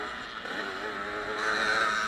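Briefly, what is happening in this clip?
Dirt bike engine accelerating hard on a motocross track, its pitch climbing and dropping several times as it revs out and shifts, over a steady rush of wind and engine noise picked up by the bike's own camera.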